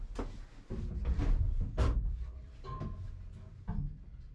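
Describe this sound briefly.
Gondola cabin moving through the terminal station.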